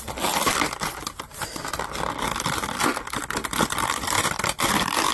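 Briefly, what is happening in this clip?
Clear plastic blister pack and its card backing crinkling and tearing as a die-cast toy car package is opened by hand. The rustling is irregular.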